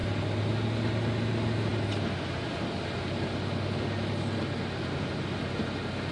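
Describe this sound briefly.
Interior of a vehicle driving on a rain-soaked expressway: a steady low engine drone under a constant hiss of tyres on wet pavement, the drone shifting slightly in pitch a few times.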